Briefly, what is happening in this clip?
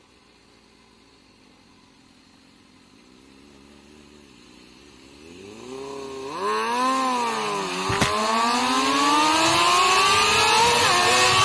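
Sport motorcycle engine accelerating hard.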